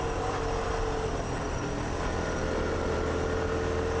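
Honda CT110 postie bike's 105cc single-cylinder four-stroke engine running steadily under way, heard from the bike itself, with a steady hum and road noise.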